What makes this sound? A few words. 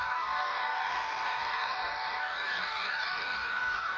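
model train horn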